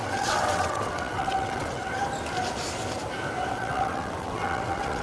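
Beagles baying in the distance as they run a rabbit, with overlapping drawn-out cries coming and going throughout.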